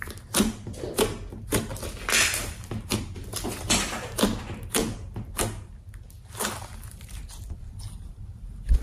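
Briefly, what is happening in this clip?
Pink fluffy slime with small foam beads being stretched, folded and squeezed by hand, giving irregular sticky crackles and pops.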